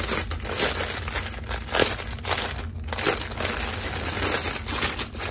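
Clear plastic bag crinkling as hands handle and open a bundle of diamond painting drill packets, an irregular stream of crackles.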